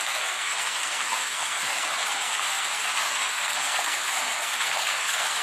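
Steady rain falling: an even hiss that neither builds nor breaks off.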